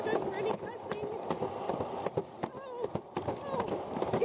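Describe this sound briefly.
Alpine slide sled running fast down its trough track, a continuous dense rattling rumble of the sled on the track.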